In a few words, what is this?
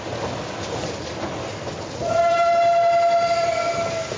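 steam locomotive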